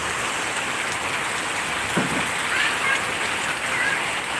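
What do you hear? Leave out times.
Heavy rain pouring down, a dense steady hiss of rain falling on pavement and leaves.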